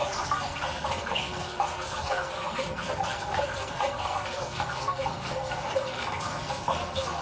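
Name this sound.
water drip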